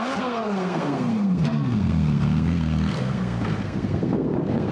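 Ferrari 458 Spider's V8 revving as it pulls away: the engine note peaks early, falls over about two seconds and holds a lower, steadier note, with one sharp crack about one and a half seconds in. A rushing noise takes over near the end.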